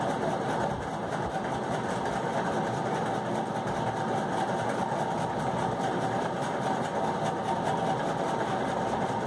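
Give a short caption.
Steady, unbroken mechanical hum of a running motor.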